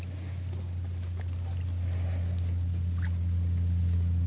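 Boat engine running with a steady low hum that grows gradually louder, with a few faint clicks over it.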